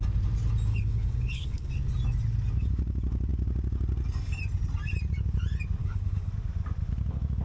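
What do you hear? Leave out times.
BMW F 850 GS Adventure's parallel-twin engine running steadily while the bike rides over a gravel road, with a few scattered higher clinks and rattles.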